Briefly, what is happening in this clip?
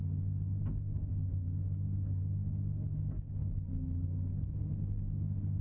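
CAT 330 hydraulic excavator's diesel engine running steadily under working load, heard from inside the cab, as the boom and bucket dig and dump dirt.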